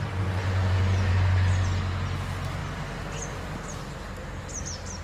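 A steady low hum, loudest in the first two seconds and then fading, with small birds giving several short, high, falling chirps in the background.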